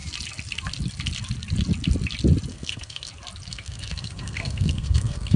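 Fish frying in a pan of hot oil, a steady scatter of crackles and pops from the spitting oil. Irregular low rumbles underneath, loudest about two and a half seconds in.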